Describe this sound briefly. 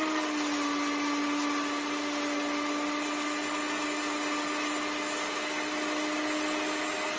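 Every Grow electric mill grinder running, grinding dry worm chow ingredients with a steady high motor whine over a gritty grinding hiss.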